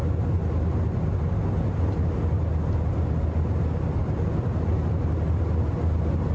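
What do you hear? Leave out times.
Steady low drone inside an Airbus A320-232's passenger cabin: its IAE V2500 turbofan engines and the rush of air past the fuselage, with a faint steady hum over it.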